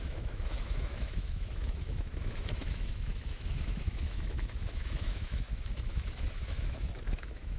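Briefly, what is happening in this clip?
Wind rumbling on the camera's microphone over the rolling noise of mountain bike tyres on a dirt and leaf-covered singletrack during a fast descent.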